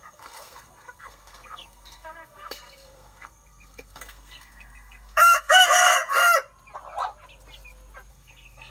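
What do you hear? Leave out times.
Chickens clucking softly.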